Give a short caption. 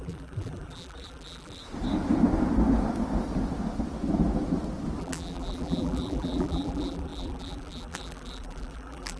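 Thunder over steady rain.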